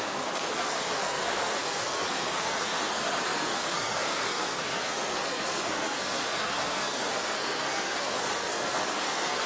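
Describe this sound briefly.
Mountain stream rushing over rocks and through a riffle: a steady, even rush of water.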